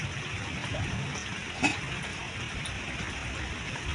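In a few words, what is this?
rain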